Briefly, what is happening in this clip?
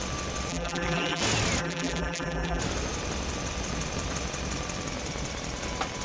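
An engine running, its pitch rising and falling as it revs.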